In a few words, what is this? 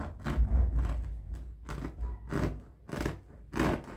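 bread knife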